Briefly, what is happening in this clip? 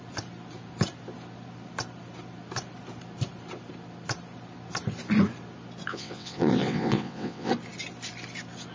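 Small DC drive motor of a Columbia GP-17 record player being handled in its cabinet.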